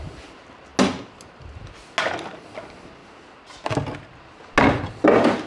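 Plywood template pieces knocking and clattering against a plywood tabletop as they are handled and lifted off. A handful of separate wooden knocks, the loudest about four and a half seconds in.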